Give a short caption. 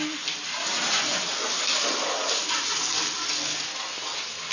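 Garden hose spraying water onto a car: a steady hiss of water spray.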